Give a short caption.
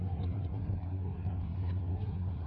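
Passenger ship's diesel engine running with a steady low drone as the ship pulls away from the harbour.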